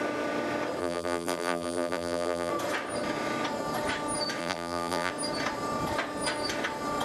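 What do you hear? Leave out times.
Hydraulic forging press running, its motor and pump giving a steady hum with many sharp clicks as the hot billet is pressed.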